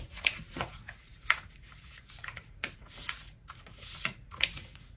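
A sheet of paper rustling and crackling as a flap is folded over and the crease pressed flat by hand. There are scattered sharp ticks, with a few longer swishes where fingers slide along the fold.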